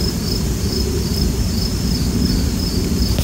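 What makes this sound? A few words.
insect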